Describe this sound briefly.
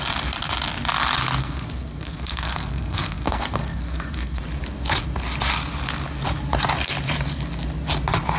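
Homemade white glue slime being kneaded by hand with small plastic beads worked through it to make crunchy slime: irregular sticky, crunchy handling noise with scattered sharp clicks.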